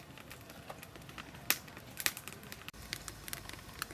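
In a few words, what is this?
pouring liquid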